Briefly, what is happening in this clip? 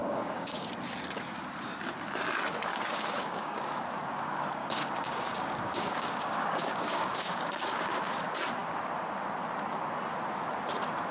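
Footsteps crunching on loose gravel, an irregular run of short crunches over a steady background hiss.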